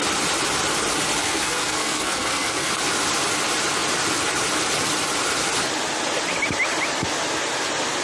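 Waterfall pouring steadily into a shallow pool, a continuous rushing hiss of falling water. A few short high chirps sound just before seven seconds in, and the sound cuts out for a moment near the end.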